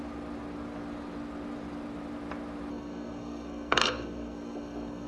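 Screws and hand tools being worked on the Burke #4 horizontal mill's spindle housing: a faint tick, then one short, bright metallic clink about three and a half seconds in, over a steady hum.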